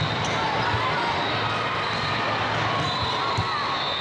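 Volleyball rally in a large, echoing tournament hall: a steady din of many voices from players and spectators, with a couple of sharp smacks of the ball being played, one about half a second in and one near the end.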